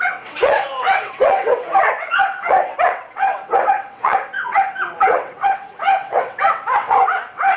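Belgian Malinois and Dutch Shepherd dogs barking excitedly and almost without pause, about two to three sharp barks a second, some with a yelping pitch. This is dogs worked up to play fetch, demanding the ball.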